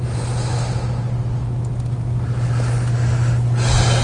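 A person breathing close to a live microphone: a few soft breaths, one near the start and two near the end, over a steady low electrical hum.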